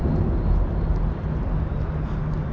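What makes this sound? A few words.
traffic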